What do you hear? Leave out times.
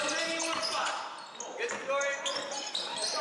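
A basketball bouncing on a hardwood gym floor during play.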